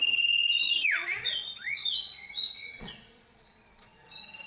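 Female common iora calling: a loud, fast trill held on one high pitch for about a second, then a few quick down-slurred notes and short high whistles. A quieter trill starts again near the end.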